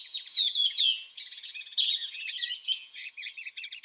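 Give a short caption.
Songbirds singing: a continuous, varied stream of quick chirps, twitters and short warbled phrases, dropping out briefly a couple of times.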